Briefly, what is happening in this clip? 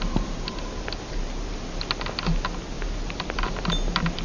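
Scattered light clicks and crackles in irregular clusters: handling and movement noise as a person moves through snowy forest with the camera.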